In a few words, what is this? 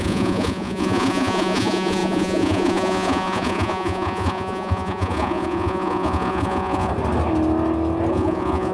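drag car engine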